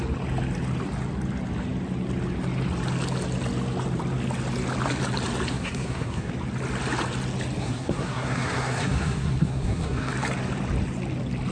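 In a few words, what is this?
lake waves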